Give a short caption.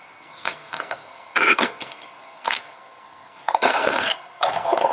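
Handling noise from a cardboard box and the loose wires and antenna inside it.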